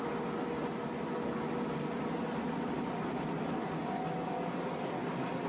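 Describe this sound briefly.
Cabin noise of a JR Shikoku KiHa 32 diesel railcar under way.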